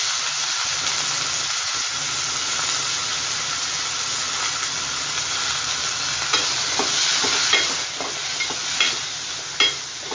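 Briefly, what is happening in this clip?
Freshly added wet vegetables (brinjal, drumstick, beans and potato, kept in water after cutting) sizzling in hot oil in an aluminium pot: a loud, steady frying hiss.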